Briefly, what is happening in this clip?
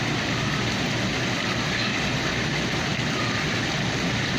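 Steady rush of running water in a koi pond, an even hiss with no break.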